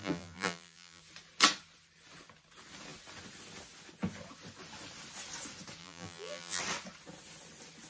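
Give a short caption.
Thin plastic bag rustling and crinkling as it is handled and pulled off a bottle steriliser, with several sharp crackles scattered through it.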